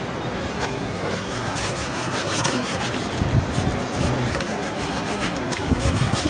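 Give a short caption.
Cloth rubbed by hand over a glued paper cover on pasteboard, pressing it down: a continuous dry rubbing.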